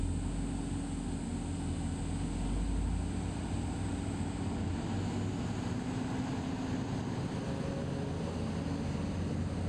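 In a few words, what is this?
diesel railcar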